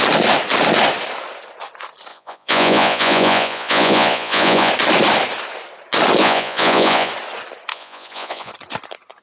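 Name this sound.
rifle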